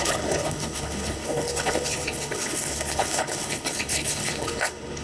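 Spatula scraping and tapping against the sides of a glass mixing bowl as flour and Greek yogurt are stirred into a stiff dough, with one sharp knock a little after four and a half seconds in.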